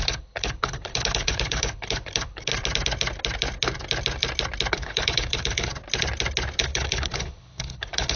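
Typewriter keys striking in quick runs of about eight strokes a second, broken by short pauses, with a longer pause near the end, as a line of text is typed out.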